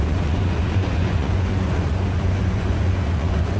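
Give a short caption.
ATV and side-by-side engines running with a steady low drone inside a ferry's enclosed vehicle deck as the machines drive off.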